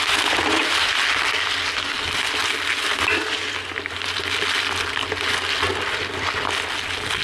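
Bicycle tyres rolling over dry leaf litter and loose stones on a forest track, a continuous crunching with many rattling clicks and knocks from the bike. The sharpest knock comes about three seconds in.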